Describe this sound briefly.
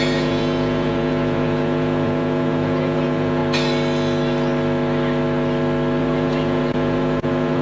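Steady electrical mains hum, a buzzy stack of tones that holds unchanged throughout.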